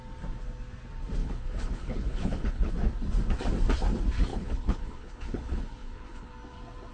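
Wind gusting across the open helm of a docked cabin cruiser, a heavy low rumble on the microphone. The rocking boat adds many irregular knocks and rattles, building to a peak about halfway through and easing off near the end.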